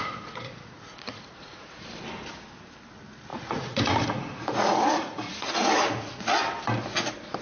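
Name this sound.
spatula stirring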